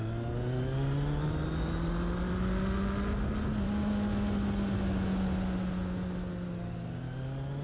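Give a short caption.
Suzuki Bandit 1200's inline-four engine running under way.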